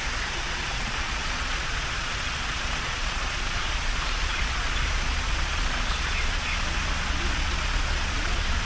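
Steady outdoor hiss with a low rumble underneath, and a few faint high chirps.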